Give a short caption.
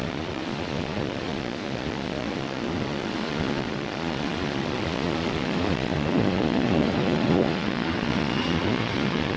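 Surf washing onto the beach, mixed with wind buffeting the microphone.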